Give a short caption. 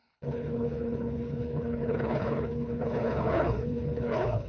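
Claas Dominator combine harvester with its threshing drum choked with straw, engaged again.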